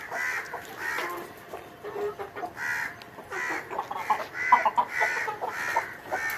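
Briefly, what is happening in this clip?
A flock of young Aseel chickens clucking and calling over and over in short, pitched notes.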